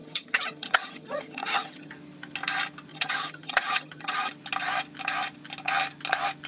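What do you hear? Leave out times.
Power tool in use.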